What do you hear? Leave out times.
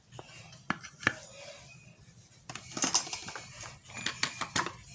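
Small hard objects being handled and set down on a tabletop: a few scattered clicks.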